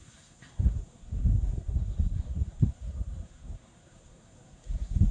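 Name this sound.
microphone rumble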